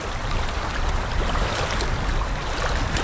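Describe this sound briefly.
Aquarium water gurgling and trickling steadily, with many small irregular bubbling pops and a low hum underneath.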